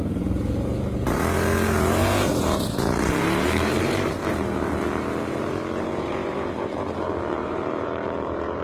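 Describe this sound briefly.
Harley-Davidson bagger V-twin engines running loudly, with sharp throttle blips.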